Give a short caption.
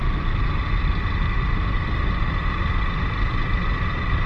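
KTM 1090 Adventure motorcycle riding at a steady pace.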